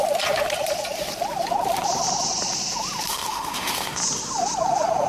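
Footsteps crunching through dry grass and brittle twigs, with sharp snaps and rustles. Behind them a faint high warbling tone rises and falls several times a second.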